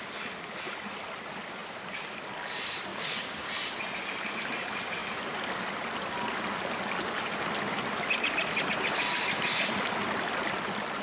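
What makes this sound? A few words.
stream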